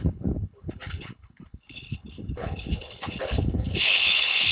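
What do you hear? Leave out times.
Bore-well riser pipe being hoisted out of the borehole: irregular low knocks and rumble of the pipe and lifting rig.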